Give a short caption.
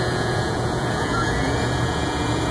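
3D printer's stepper motors whining steadily as the print head traces the walls of a print, the pitch dipping and sliding at each change of direction.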